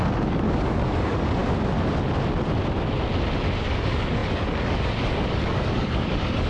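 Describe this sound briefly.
Wind rushing and buffeting hard over an action camera's microphone as a drift trike speeds downhill, with the rumble of its wheels on the asphalt beneath.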